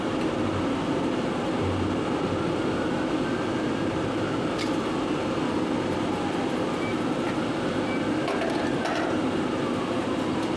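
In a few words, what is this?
machinery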